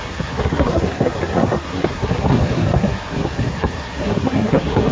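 Moving vehicle's engine and road noise with wind buffeting the microphone: a dense low rumble with irregular crackles.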